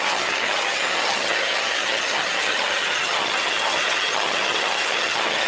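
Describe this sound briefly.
Positive-and-negative-twist barbed wire machine running, its mechanism clattering steadily.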